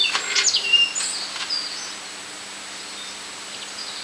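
A small bird chirping a few short, high calls in the first second and a half, then only a faint steady hum of room tone.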